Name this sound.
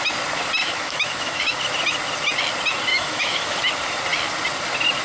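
birds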